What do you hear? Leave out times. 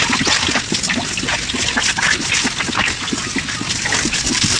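Pigs in a pen grunting faintly and intermittently, among scattered small clicks and knocks.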